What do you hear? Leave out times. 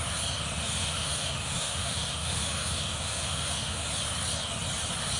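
Tractor engine running steadily while towing a John Deere C451R baler-wrapper at work, the machinery giving a fast, high-pitched clatter over the engine's steady drone.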